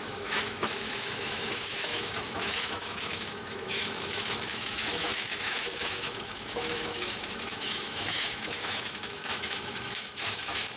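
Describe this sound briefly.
Fresh green beans sizzling on a very hot ridged cast-iron grill pan, with repeated sharp clicks and scrapes as chopsticks turn them against the pan. The searing is what leaves the charred grill marks.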